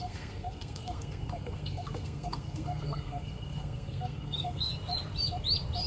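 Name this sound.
duckling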